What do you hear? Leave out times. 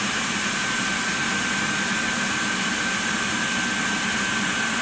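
Sawmill band saw headrig running as it splits a large log lengthwise: a constant loud hiss with a steady high whine.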